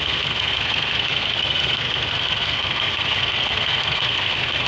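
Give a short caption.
Wallis Cub tractor's engine running steadily under way, with a regular beat.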